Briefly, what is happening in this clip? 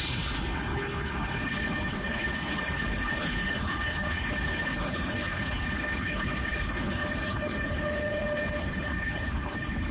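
RegioJet class 386 (Bombardier TRAXX) electric locomotive hauling a passenger train away, with steady electrical tones from the locomotive over the continuous rumble of coach wheels on the rails.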